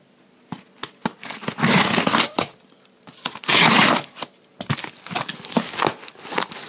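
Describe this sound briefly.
Packing tape being ripped off a cardboard box.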